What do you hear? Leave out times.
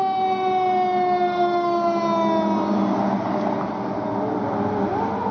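Siren of a 2014 Pierce Saber fire engine on an emergency response, in the manner of a mechanical siren.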